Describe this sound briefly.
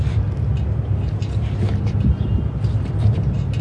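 Outdoor ambience: a steady low rumble of road traffic, with a few faint bird calls and occasional light knocks.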